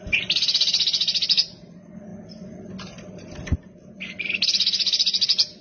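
Olive-winged bulbul (kapas tembak) singing two loud phrases about four seconds apart. Each is a short opening note followed by a rapid high trill lasting over a second.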